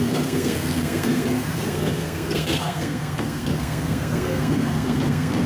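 Commercial gas wok burner and kitchen blower running steadily with a low hum, while a metal ladle scrapes and clinks against the wok during stir-frying, most audibly a little before the middle.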